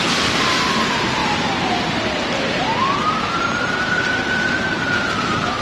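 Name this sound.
siren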